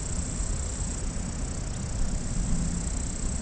Saint-François-de-Sales, France - insectes
Stridulations dans la prairie.
Auvergne-Rhône-Alpes, France métropolitaine, France